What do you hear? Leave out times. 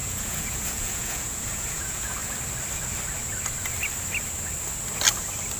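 Steady high-pitched insect drone.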